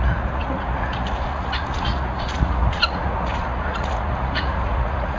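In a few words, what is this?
bird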